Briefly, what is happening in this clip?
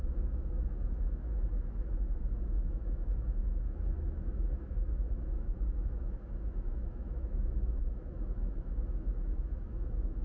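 Car being driven.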